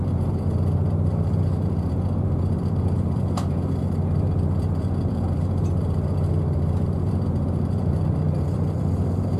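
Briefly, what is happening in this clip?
The interior of a moving Class 221 Super Voyager diesel-electric train. The steady low drone of its underfloor diesel engine runs under the rumble of the wheels on the track.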